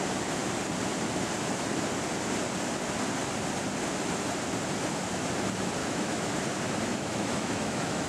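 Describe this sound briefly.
Waterfall pouring steadily: a loud, even rush of falling water that does not change.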